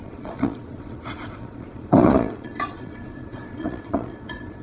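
Cast iron Lodge pots being handled: one louder clunk about two seconds in, with a few light taps and clicks before and after it.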